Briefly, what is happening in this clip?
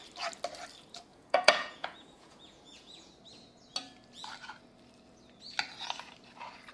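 Metal tongs tossing spaghetti in garlic oil in a metal frying pan.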